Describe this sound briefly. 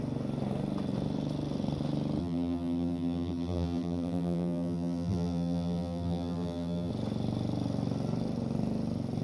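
Petrol walk-behind lawn mower engine (Yard Force) running steadily at working speed while cutting long grass.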